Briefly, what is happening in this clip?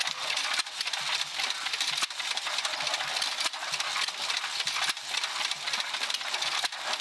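Small single-cylinder hit-and-miss gas engine running and belt-driving a cement mixer, with sharp firing knocks coming at uneven intervals.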